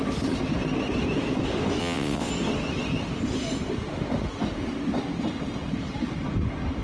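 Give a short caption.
A train running through the station, its wheels clattering over the track against a steady rumble.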